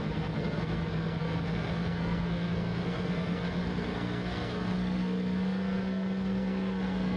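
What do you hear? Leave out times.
Heavy super stock multi-turbo diesel pulling tractor engine running steadily.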